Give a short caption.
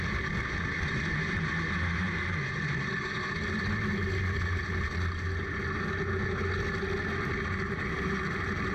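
Outlaw dirt kart engine at race pace, heard onboard: a loud, continuous run whose pitch rises and falls again and again as the throttle is worked around the oval.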